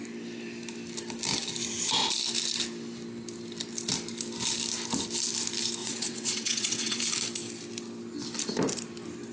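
A handheld kitchen slicer being worked on a shallot: scattered plastic clicks and knocks, the loudest about one and a half seconds in, with crinkly, papery rustling through the middle. A steady low hum runs underneath.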